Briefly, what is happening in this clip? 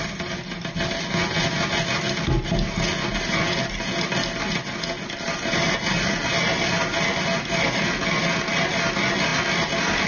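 Brown granules crackling and grinding as they are crushed under the base of a Pennywise head knocker figure.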